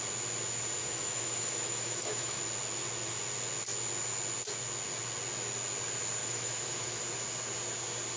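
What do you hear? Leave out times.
CNC mill spindle running steadily with a tapping head, roll-tapping M5 threads: a steady hum with a high whine, broken by occasional short sharp clicks.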